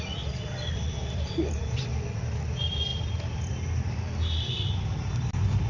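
Outdoor ambience: a steady low rumble with a few short bird chirps scattered through it, the clearest about four and a half seconds in.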